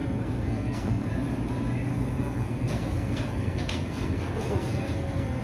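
Steady low hum and rumble of supermarket background noise, with faint voices in the distance.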